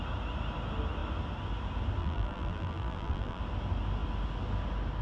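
Class 350 Desiro electric multiple unit running away along the line: a steady rumble of wheels on rail with faint steady electric tones over it.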